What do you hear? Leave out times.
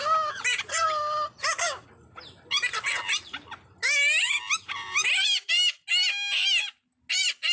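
Blue-naped parrot and racket-tailed parrot calling together.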